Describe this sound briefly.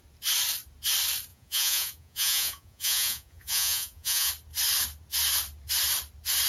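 2-6 King Wavy hard wave brush sweeping over short, waved hair.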